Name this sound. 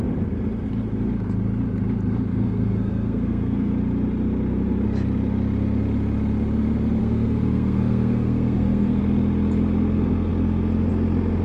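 motorcycle engine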